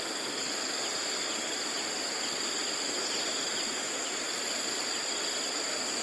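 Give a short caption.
Steady chorus of insects: several high, even trilling tones over a soft background hiss.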